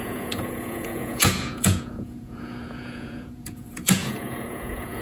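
Transport keys of a Rheem Califone AV80 cassette recorder being pressed: three sharp mechanical clicks, two close together about a second in and a third about three and a half seconds in.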